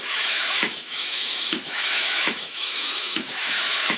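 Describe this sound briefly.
Hand-operated floor pump inflating a balloon: a rasping rush of air on each stroke.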